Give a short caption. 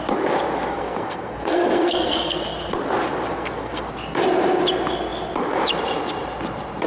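Tennis play on an indoor hard court.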